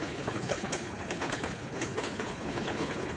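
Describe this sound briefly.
Freight train of covered hoppers and tank cars passing close by: steel wheels clicking over the rail joints amid a steady rumble and rattle of the cars.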